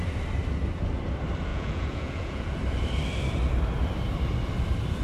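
Sound-design rumble for a swirling-energy visual effect: a loud, steady deep rumble with a hiss over it, and a faint high whine rising briefly about two and a half seconds in.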